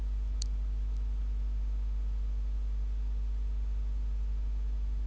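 Steady low electrical mains hum with a hiss, and one faint short tick about half a second in.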